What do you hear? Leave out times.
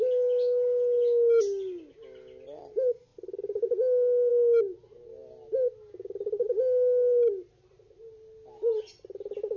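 Barbary dove (puter pelung ringneck dove) cooing.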